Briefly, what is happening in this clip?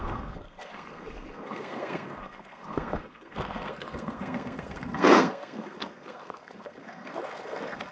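Water splashing and sloshing around a loaded canoe working up a shallow, rocky creek.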